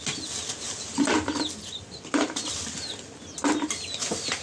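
Five sharp knocks, roughly one a second, as of something being chopped or struck, with faint high chirps between them.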